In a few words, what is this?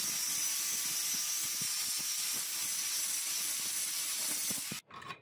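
metalworking tools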